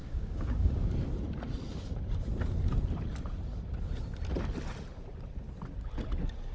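Wind rumbling on the microphone on an open boat, with scattered splashes and knocks as a hooked pike thrashes at the boatside while it is netted.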